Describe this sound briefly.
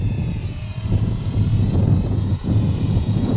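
Electric Blade CP Pro RC helicopter with a Feigao brushless motor in flight: the high motor whine wavers up and down in pitch as the rotor speed changes, with wind rumbling on the microphone underneath.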